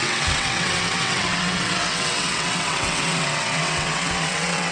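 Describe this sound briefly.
Engine of a competition pulling vehicle running flat out at a steady high pitch during a pull.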